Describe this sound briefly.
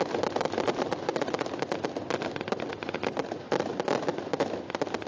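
Fireworks going off.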